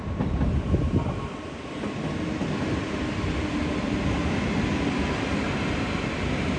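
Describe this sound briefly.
NS Intercity coaches rolling through a station.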